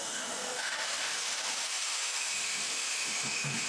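Corded jigsaw sawing through plywood, running steadily as it finishes cutting out a circle, with some rough rattling of the blade in the wood over the last couple of seconds.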